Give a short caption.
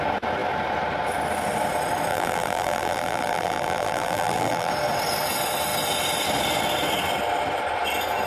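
Homemade wood lathe running.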